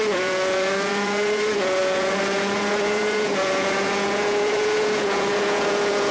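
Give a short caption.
Honda RS125 two-stroke single-cylinder race engine heard from on board at racing speed.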